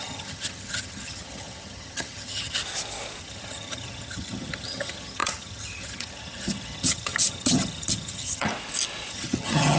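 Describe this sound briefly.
Plaster casting mold being handled and opened on a wooden workbench: scattered knocks and clicks, rubbing and scraping of plaster on wood and plaster.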